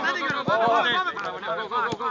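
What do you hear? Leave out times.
Men's voices calling out over one another.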